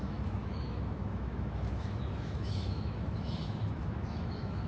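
Outdoor ambience: birds calling in several short chirps over a steady low background rumble.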